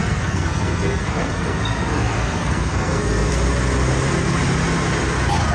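Street ambience: a steady low rumble of motorbike and street traffic, with voices in the background. A voice is briefly louder near the end.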